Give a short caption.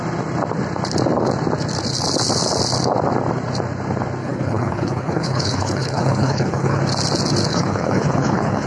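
Wind rushing over the microphone on a moving motorbike, with the bike's engine running steadily underneath; the wind surges briefly a few times.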